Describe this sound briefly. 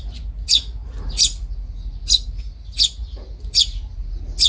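A small bird chirping.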